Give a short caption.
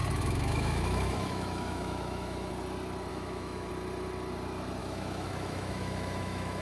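Onan RV generator cranking and catching.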